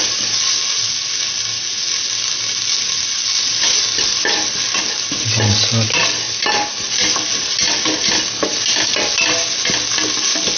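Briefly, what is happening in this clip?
Sliced onion sautéing in hot oil in a stainless steel pan: a steady sizzle, with frequent sharp clicks and scrapes as the onion is stirred against the metal.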